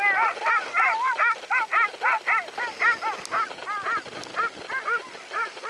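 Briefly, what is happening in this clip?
A team of harnessed sled dogs yelping and whining together, many short, wavering high calls overlapping without a break.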